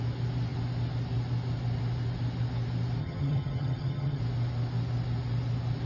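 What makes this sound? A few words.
ball joint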